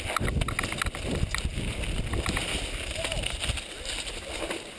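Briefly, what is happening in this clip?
Wind rumbling on a helmet-mounted microphone during a fast mountain-bike descent on a dirt trail.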